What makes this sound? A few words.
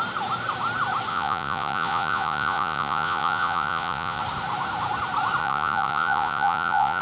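siren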